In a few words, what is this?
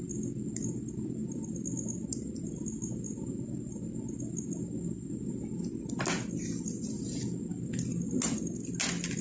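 beads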